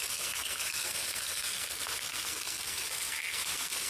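Garden fountain jets spraying water up and splashing down into the pool below: a steady splashing of falling water.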